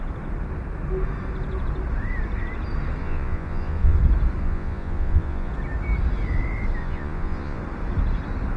Hochwaldstraße, 12:30 Uhr, PCM Rekorder
11 May 2013, 12:30